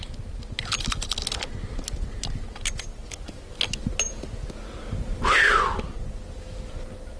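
Chiappa Rhino .357 Magnum revolver being handled, with light metallic clicks and rattles of the action and cartridges: a quick run of them about a second in, then scattered single clicks. A short, louder whoosh comes a little past five seconds.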